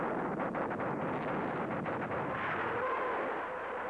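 Battle sound of artillery and gunfire: a continuous din of rapid, closely packed shots and blasts over a heavy rumble.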